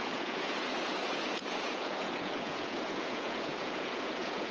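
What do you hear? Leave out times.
Mountain stream running over rocks: a steady, even rush of water, with a few faint clicks.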